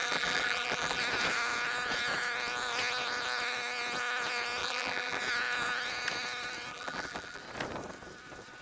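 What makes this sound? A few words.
small engine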